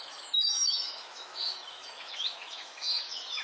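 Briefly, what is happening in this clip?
Many small birds chirping and twittering together, a dense, continuous chorus of high-pitched chirps and quick trills over a faint steady hiss.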